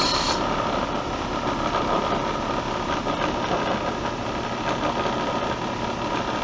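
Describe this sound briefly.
Electric motor of a high-speed cloth buffing wheel running steadily, as a carbon steel knife blade and coarse polishing compound are worked against the spinning wheel to buff off rust.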